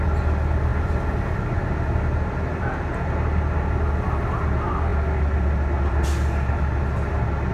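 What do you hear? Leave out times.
Steady low engine drone and cabin rumble inside a city transit bus as it pulls in and comes to a stop.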